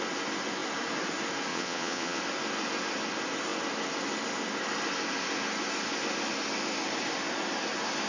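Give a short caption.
Large CNC gantry plasma cutter cutting thick steel plate: the plasma arc gives a steady hiss with faint steady tones underneath.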